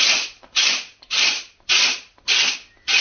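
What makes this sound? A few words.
hands rubbing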